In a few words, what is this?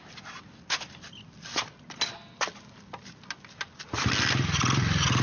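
pit bike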